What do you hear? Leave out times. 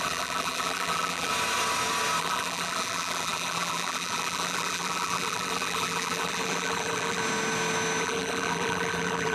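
Newly installed screw compressor of a York YCIV air-cooled chiller running steadily just after start-up: a constant mechanical drone carrying several held tones.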